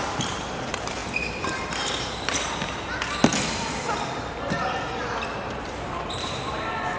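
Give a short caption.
A player's footsteps and lunge landings on a wooden sports-hall floor.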